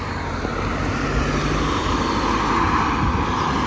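Street traffic: a passing vehicle's noise swells to a peak about three seconds in and then eases off.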